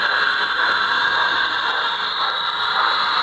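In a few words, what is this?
model train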